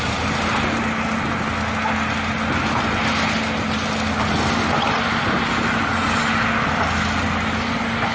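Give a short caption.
Caterpillar hydraulic excavator's diesel engine running steadily while it loads a dump truck.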